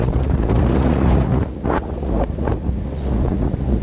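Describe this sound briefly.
Wind buffeting the microphone of a camera carried on a moving bicycle: a loud, steady rush with a few brief dips.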